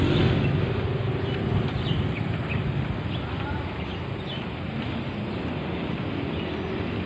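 Steady outdoor rushing and rumbling noise, heaviest in the low range, with a few faint short high chirps or ticks over it.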